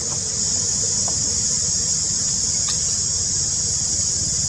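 Steady, high-pitched drone of a chorus of insects in the trees, with a single sharp click about two and a half seconds in.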